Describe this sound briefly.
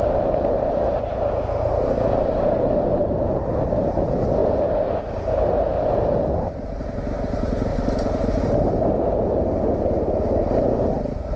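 Yamaha dirt bike engine running hard under changing throttle as the bike is ridden along a forest singletrack.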